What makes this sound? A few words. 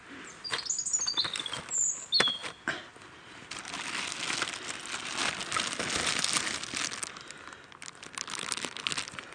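plastic bag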